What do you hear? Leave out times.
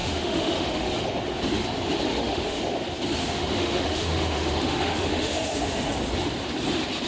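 Union Pacific freight train of autorack cars rolling past close by: a steady rumble and rattle of steel wheels on the rails, with sharp clicks.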